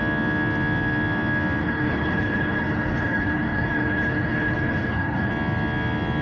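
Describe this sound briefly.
Cabin noise of an Airbus A320-232 climbing after take-off, its IAE V2500 engines at climb power: a steady rush with several steady whining tones on top, one high and one lower.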